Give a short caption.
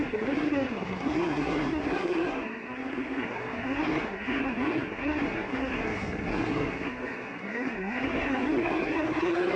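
Onboard sound of a 7-inch FPV racing quadcopter, its four 2507 1500KV brushless motors and propellers on a 6S battery buzzing as heard by the GoPro mounted on the frame.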